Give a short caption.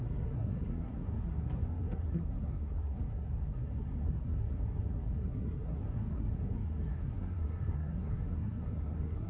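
Airbus A320 jet airliner climbing after takeoff: a steady low rumble of engines and airflow with faint held whining tones over it.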